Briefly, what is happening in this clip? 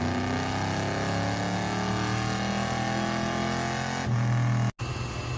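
Modified turbo-diesel Dodge pickups making pulls on a chassis dyno, the engine revs climbing in pitch under full load.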